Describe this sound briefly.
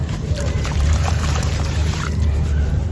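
Chunks of sand and cement crumbling in wet hands and dropping into a tub of water: gritty crunching and trickling sand with sloshes and small splashes, full of short crackles. A steady low rumble runs underneath throughout.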